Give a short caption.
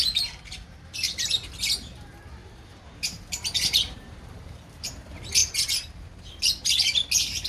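A flock of caged lovebirds chattering: rapid, shrill, high chirps in bursts.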